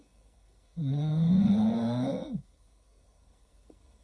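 English bulldog snoring in his sleep: one long rasping snore starting about a second in and lasting about a second and a half, rising slowly in pitch.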